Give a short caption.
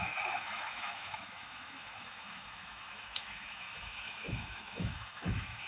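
A small plastic portable radio being handled.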